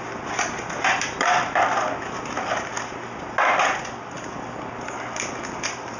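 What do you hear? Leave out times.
Handling noise of computer parts and packaging: a few hard knocks and scrapes against the case and cardboard box.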